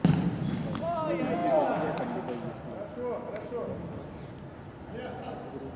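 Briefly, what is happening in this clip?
Futsal ball being kicked and bouncing on a hardwood sports-hall floor.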